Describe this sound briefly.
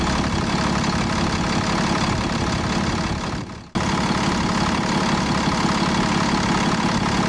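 PACCAR PX-6 six-cylinder diesel truck engine idling steadily, in several short takes, each fading out and cutting straight back in.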